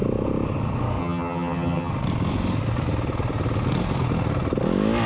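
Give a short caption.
Yamaha off-road motorcycle engine running steadily under way, with the throttle blipped several times so the engine note sweeps briefly up and down.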